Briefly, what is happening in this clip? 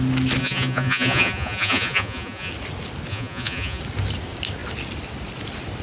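Pink glitter glossy slime being stretched and folded by hand.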